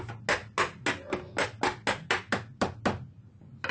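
A quick run of sharp taps on the laptop by hand, about four a second and a dozen or so in all, fairly even in pace.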